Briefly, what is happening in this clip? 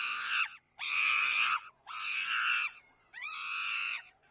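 Chimpanzee calling.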